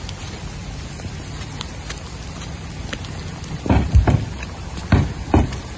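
Heavy rain falling steadily, with faint pattering drops. From about three and a half seconds in, five dull thumps stand out above it.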